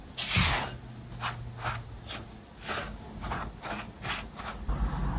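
Silicone spatula stirring shaggy pumpkin bread dough in a glass bowl: soft repeated scraping strokes, about two a second, one of them louder about half a second in.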